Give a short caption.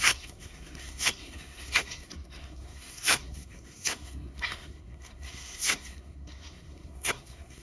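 Soapy microfiber car-sponge pieces torn apart by hand.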